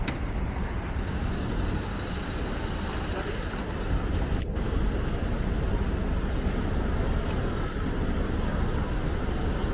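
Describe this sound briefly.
Busy city street ambience.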